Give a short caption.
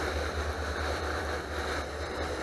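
Steady rushing noise of pond fountains spraying, with wind rumbling on the microphone.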